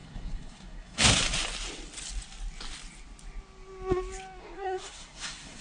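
Dry grass and leaves rustling and crackling as hands work a string snare on the ground, loudest about a second in. A flying insect buzzes past briefly, in two short bursts, about three and a half to four and a half seconds in.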